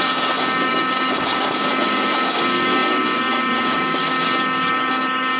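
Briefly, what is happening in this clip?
Pressure washer running faintly: a steady motor hum with the hiss of the spray.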